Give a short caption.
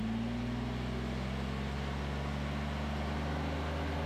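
Kubota BX23S compact tractor's diesel engine starting on the key.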